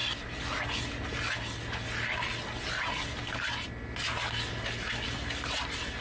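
Wooden spatula stirring and scraping thick, bubbling rice-and-palm-jaggery halwa batter in a wide steel pan, with irregular wet plops, squelches and scrape clicks over a steady low hum.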